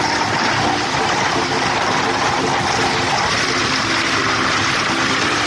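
A boat's engine running steadily as the hull pushes through thin skim ice and water, giving a continuous rushing, crackling hiss over the motor.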